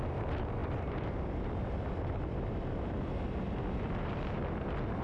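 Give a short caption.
Motorcycle being ridden at road speed: heavy wind noise on the microphone over a steady engine note.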